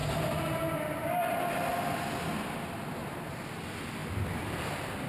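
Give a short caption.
Ice hockey game sounds in an indoor rink: skates on ice and general rink noise.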